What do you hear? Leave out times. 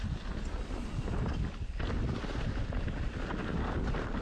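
Mountain bike riding down a dirt trail: wind rushing over the camera microphone and tyres rumbling on the ground, with a few sharp knocks and rattles from the bike over bumps.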